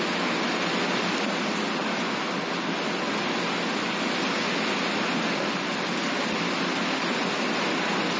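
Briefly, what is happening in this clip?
Steady, even hiss of background noise, rain-like and unchanging.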